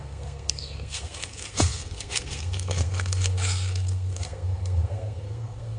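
Scattered sharp crackles and rustles over a steady low rumble, around a pot on an open wood fire as whole fish are laid into the sauce.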